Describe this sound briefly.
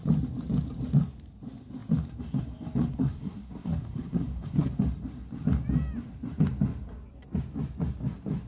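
Marching drum band's drums beating a steady, fast rhythm, the deep drum strokes loudest.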